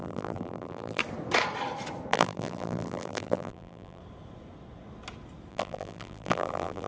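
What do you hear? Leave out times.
Skateboard wheels rolling on concrete, broken by many sharp clacks of the board popping and landing.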